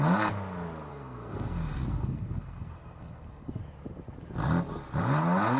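BMW M4's twin-turbo inline-six revved at a standstill, heard at the quad exhaust tips. A sharp rev at the start climbs and falls away over about two seconds, then comes a small blip, and a second big rev about four and a half seconds in.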